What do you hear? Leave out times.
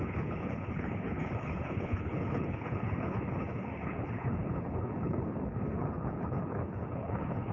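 MEMU electric passenger train running at speed, heard at an open carriage doorway: a steady rumble of wheels on the rails mixed with rushing air.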